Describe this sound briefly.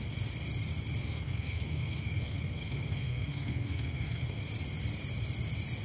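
Night-time chorus of crickets, a steady, fast-pulsing high trill layered in two pitches, over a low steady hum.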